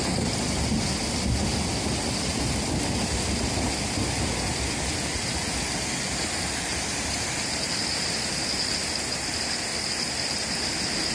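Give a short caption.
Heavy rain mixed with hail pouring onto parked cars and pavement: a steady hiss, with low rumbles now and then.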